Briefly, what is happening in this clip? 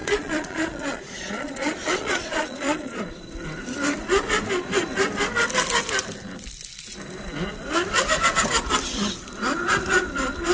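Scale RC rock crawler's 550-size brushed electric motor and metal drivetrain whining and rasping as it crawls over rocks, the pitch wavering up and down with the throttle.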